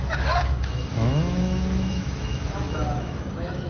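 A person's drawn-out voiced sound, rising in pitch and then held for about a second, starting about a second in, with a shorter, fainter one near three seconds, over a steady low rumble.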